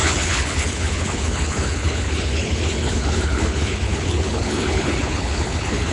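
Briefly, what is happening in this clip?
Freight train cars rolling past close by: a steady loud rumble and clatter of steel wheels on the rails, with clickety-clack over the rail joints.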